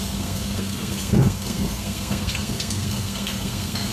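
A pot of chicken curry simmering on the stove, a steady bubbling hiss over a low hum, with one loud dull thump about one and a half seconds in and a short sharp click at the very end.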